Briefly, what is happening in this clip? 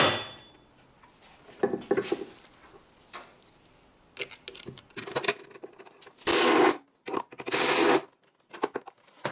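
Metal clinks and knocks of hand tools and bolts as a car's driveshaft is bolted back up to the transmission from underneath.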